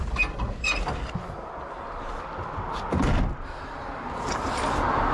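A few small clicks and rattles, then a car door slams shut once, sharp and loud, about halfway through. Near the end a steady vehicle noise grows louder.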